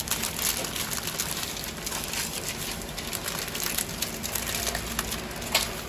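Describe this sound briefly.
Paper wrappers crinkling and rustling as döner wraps are rolled up in them by hand, in a run of irregular crackles.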